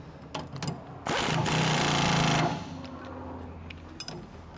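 Impact wrench hammering for about a second and a half, driving a 19 mm socket to tighten a sway bar link nut, with a few sharp tool clicks just before it.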